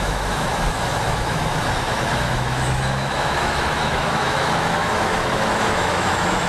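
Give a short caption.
Diesel-electric work locomotive's engine running steadily as it moves slowly along the track.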